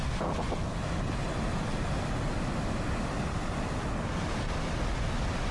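Ocean surf washing onto a beach, a steady wash of waves, with wind buffeting the microphone.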